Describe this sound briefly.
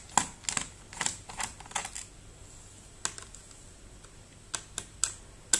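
Phillips screwdriver loosening the bottom-cover screws of a Dell Latitude 7290 laptop: a faint, irregular run of light clicks as the tip works in the screw heads and turns them against the plastic case.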